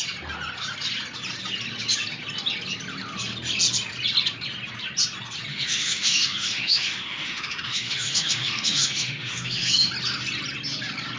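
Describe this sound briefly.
Birds chirping and squawking, many short calls overlapping densely, over a faint low hum.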